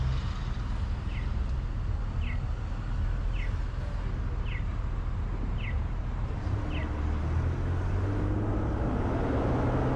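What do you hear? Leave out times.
An emergency vehicle's siren wailing, rising and falling in pitch.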